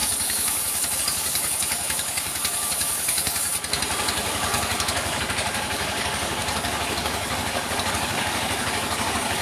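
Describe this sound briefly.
Diesel engine running steadily to drive a sawmill band saw as it cuts through a log.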